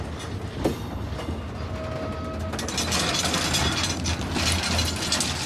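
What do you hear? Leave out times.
Loaded ballast hopper wagons of a freight train rolling past close by: steel wheels running on the rails with steady rumbling and the rattling and clanking of the wagons' running gear.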